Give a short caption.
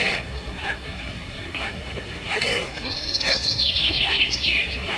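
Birds chirping and calling on and off in repeated bouts, with scattered short clicks.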